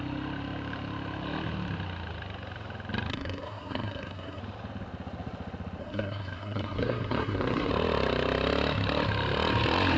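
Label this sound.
motorcycle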